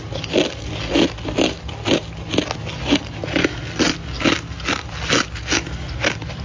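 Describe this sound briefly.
Thick freezer frost buildup crunching as it is crushed by hand.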